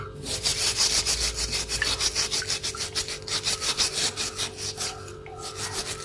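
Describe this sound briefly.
A brush scrubbing a metal gas-stove burner part by hand, in bursts of fast back-and-forth strokes with short pauses between them.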